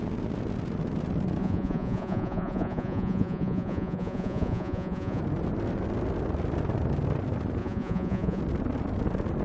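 Atlas V rocket's RD-180 first-stage engine heard from the ground during ascent: a steady, deep rumbling noise.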